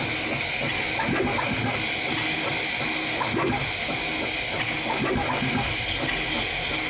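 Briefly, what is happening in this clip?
Prusa Mini 3D printer running a print.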